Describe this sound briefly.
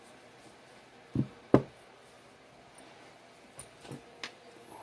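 Metal indexer parts handled and set down on a wooden workbench.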